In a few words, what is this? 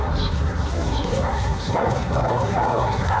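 dog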